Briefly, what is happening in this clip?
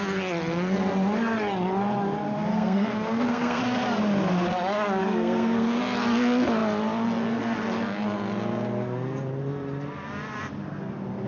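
Several rallycross cars of up to 1600 cc racing, their engines revving up and down through the corners with the overlapping pitches of more than one car rising and falling.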